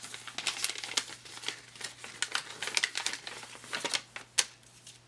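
Paper wrapping on a small package being unwrapped by hand, with quick, irregular crackling and rustling that stops about a second before the end.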